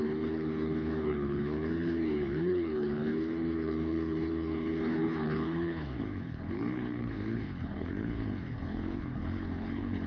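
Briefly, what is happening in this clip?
Timbersled snowbike's motorcycle engine running under load and revving up and down, its pitch rising and falling over and over as the rider works through the powder.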